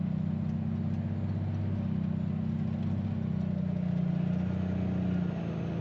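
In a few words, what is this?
truck engine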